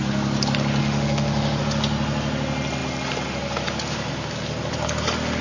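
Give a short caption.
A boat engine running steadily in the harbour, a low even hum with a slight shift in pitch now and then.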